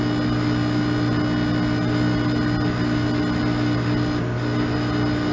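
Riehle torsion testing machine running with a steady electrical hum while it twists a steel test bar under increasing load. One of its tones cuts off near the end.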